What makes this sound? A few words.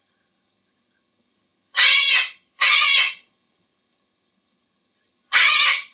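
macaw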